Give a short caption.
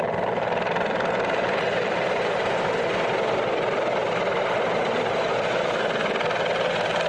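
Mil Mi-24V (Mi-35) attack helicopter in close flight, its two turboshaft engines and five-blade main rotor making a loud, steady noise.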